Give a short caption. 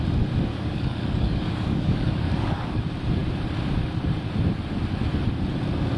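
A vehicle's engine running steadily at cruising speed under wind and road noise.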